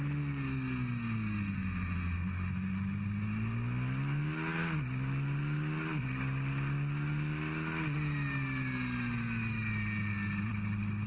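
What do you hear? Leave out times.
190cc single-cylinder pit bike engine heard from a camera on the bike while riding hard on track. Its revs rise and fall over and over, with several quick drops in pitch.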